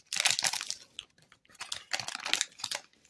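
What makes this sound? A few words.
card pack wrapper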